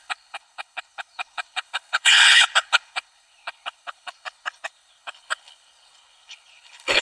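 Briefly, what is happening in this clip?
Red junglefowl hen calling.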